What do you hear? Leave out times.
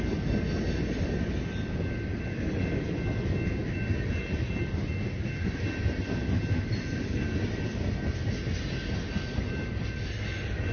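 Freight cars of a mixed manifest train, tank cars and loaded gondolas, rolling steadily past close by. Their steel wheels make a continuous rumble and clatter on the rails.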